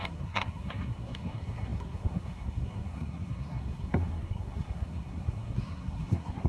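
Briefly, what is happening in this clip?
Wind rumbling steadily on a phone microphone, with scattered faint clicks and rustles as baking soda is spooned through a plastic funnel into a balloon.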